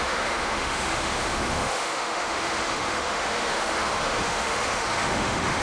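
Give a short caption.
Mobile crane's engine running steadily under load as it lifts a steel lattice tower.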